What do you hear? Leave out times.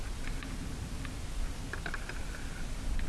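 Handling noise from landing a hooked snook beside a kayak: scattered light clicks and taps over a steady low rumble.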